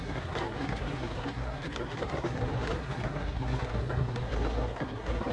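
Heavy rain pattering and drumming on a car's roof and windshield, heard from inside the cabin as a steady hiss of many small ticks over a low rumble.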